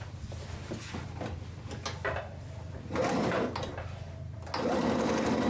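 Pfaff computerised sewing machine stitching a seam in two short bursts, a brief one about three seconds in and a longer one a second later that stops abruptly near the end.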